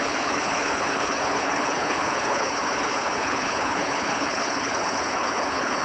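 Steady chorus of summer insects, a dense even buzz with high sustained whines, fading out at the very end.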